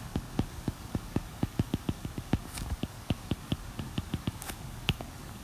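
Stylus tip tapping and clicking on a tablet's glass screen during handwriting: a quick, irregular run of light taps, several a second, with a few faint scratches of the tip sliding.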